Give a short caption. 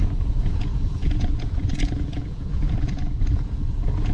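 A vehicle engine running steadily under a heavy low rumble, with frequent knocks and rattles from riding over rough trail.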